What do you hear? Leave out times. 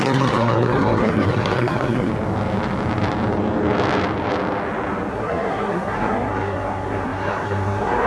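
Military fighter jet flying a demonstration pass: loud, continuous jet engine noise with a sweeping, shifting tone as the aircraft moves, and crackle running through it.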